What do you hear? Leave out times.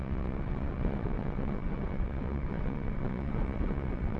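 Yamaha YZF-R3's parallel-twin engine running at a steady, unchanging pitch while cruising, with wind rushing over the microphone.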